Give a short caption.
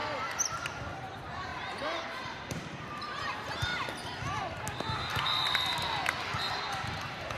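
Busy indoor volleyball hall: many overlapping voices from players and spectators, with sharp thumps of volleyballs being hit and bouncing on the court.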